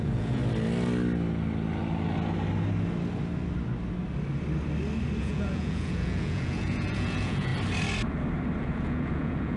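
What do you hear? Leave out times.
Car engine and road noise heard from inside the cabin while driving steadily, the engine note shifting a few times.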